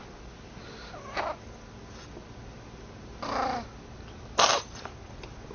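A ginger kitten sneezes once, sharply, about four seconds in; this is the loudest sound. Two shorter, softer pitched sounds come before it, one about a second in and a longer one about three seconds in.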